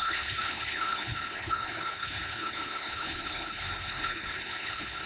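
Log bandsaw mill running: a steady high hiss with a constant thin whine from the spinning blade and drive, over a faint low rumble.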